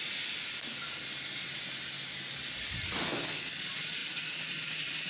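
Water running continuously through a urinal with a steady hiss, louder from about three seconds in. A single sharp click just under a second in.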